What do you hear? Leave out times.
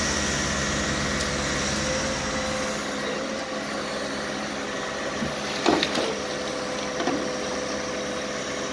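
Tracked hydraulic excavator's diesel engine running steadily as it hoists a buried fuel tank out of its pit on a chain.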